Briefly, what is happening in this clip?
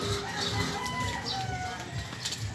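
Chickens clucking.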